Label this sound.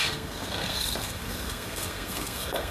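hand tool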